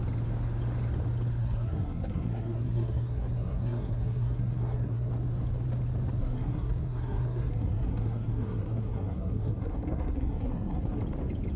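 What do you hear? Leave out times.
Jeep Comanche race truck's engine running steadily on a dirt course, under heavy road and wind noise.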